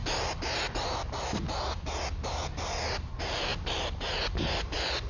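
Aerosol can of spray adhesive hissing in quick short spurts, about three or four a second.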